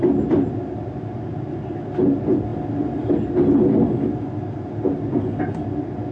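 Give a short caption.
Cabin sound of a Hitachi Class 385 electric multiple unit on the move: two steady traction-motor whine tones rise slowly in pitch over the rumble of the running train.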